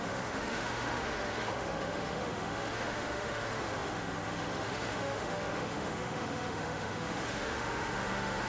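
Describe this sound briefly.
Chinese mini skid steer's engine running under hydraulic load while lifting a heavy pallet near its maximum capacity. Its pitch sags and recovers several times as the lift arms take the weight.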